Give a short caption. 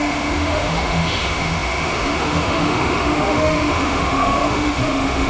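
Hydraulic pump of a radio-controlled Liebherr R934 model excavator whining as the boom and bucket are worked, its pitch line breaking off and coming back as the controls are moved.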